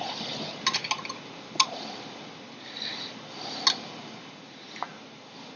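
A wrench snugging down the bolts that join a Ford Model T brake drum to its drive plate: a few sharp, irregular metal clinks, three of them close together about a second in, with short scraping rubs between.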